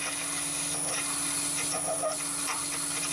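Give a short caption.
Chinese mini lathe running while a half-inch twist drill bores into a spinning brass bar: a steady motor hum and high whine with the rough noise of the drill cutting.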